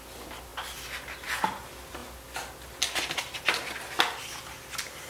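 Pages of a hardcover picture book being turned by hand: quiet paper rustles and several light flicks and taps.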